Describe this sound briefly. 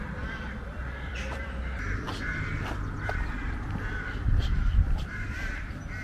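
Crows cawing, many short calls one after another and overlapping, as from several birds at once.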